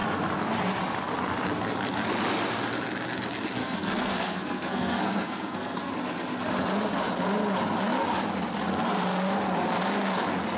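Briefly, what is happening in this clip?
Vintage Trans Am race cars' V8 engines, a Chevrolet Camaro and an AMC Javelin among them, running loudly as the cars pull away one after another at low speed, the engine note rising and falling several times as they are revved.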